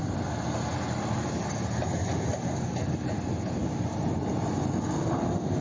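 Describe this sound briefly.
Ural army trucks driving hard off-road, their engines running under load amid heavy road and wind noise. The sound changes abruptly a few times as the shots change, ending in a low rumble.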